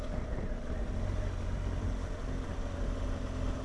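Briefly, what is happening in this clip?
Motorcycle engine running at a steady cruising speed, its pitch drifting gently up and down, under a heavy rumble of wind noise on the microphone.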